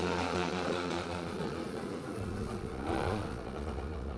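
Loud street traffic on a busy avenue: motor vehicles passing and accelerating, with a steady low hum setting in about halfway through.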